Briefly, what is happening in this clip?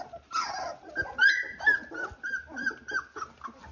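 Young Dalmatian puppies whimpering and squeaking as they start to play.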